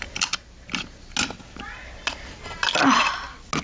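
Irregular clicks and taps of small plastic toys being picked up and set down on a plastic playset, about a dozen in all, with a brief voice sound near the end.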